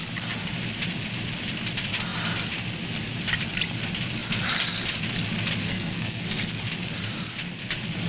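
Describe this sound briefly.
Steady rain falling on a pool of water, an even hiss with scattered small crackles throughout.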